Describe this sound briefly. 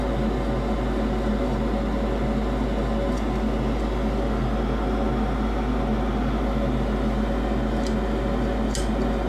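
Steady mechanical hum, like a workbench fan running.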